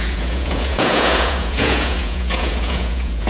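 A taped cardboard box being torn open by hand: several short ripping bursts of cardboard and packing tape, the loudest about half a second in.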